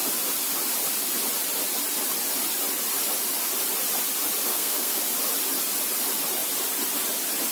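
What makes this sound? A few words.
waterfall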